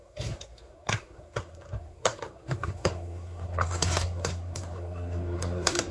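Scattered clicks and taps of a steel screwdriver against the plastic housing and parts of a cordless hammer drill being taken apart. A steady low hum comes in about three seconds in.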